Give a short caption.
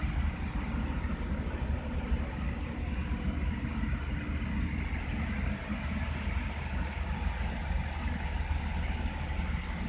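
Ship's engine-room machinery running: a steady, unbroken drone with a strong deep rumble and a dense mechanical din over it.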